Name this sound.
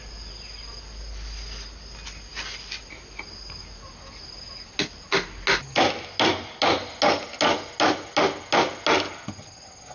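hammer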